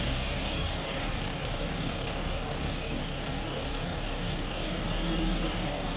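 Truck diesel engine idling steadily, with a brief rise in engine speed just after the start.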